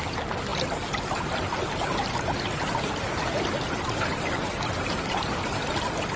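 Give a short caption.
Running water of a stream, a steady even rush of flowing water.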